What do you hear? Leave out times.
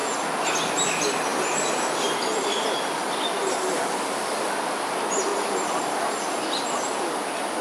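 Smooth-coated otters chirping and squeaking in short, high-pitched calls that come in scattered clusters, over a steady hum of background noise.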